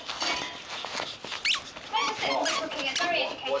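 A Yorkshire Terrier playing with a toy: a run of sharp clicks and knocks, with one short rising squeak about one and a half seconds in.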